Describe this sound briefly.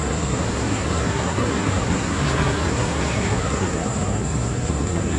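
Steady rushing noise of a fast-flowing river, with wind buffeting the microphone.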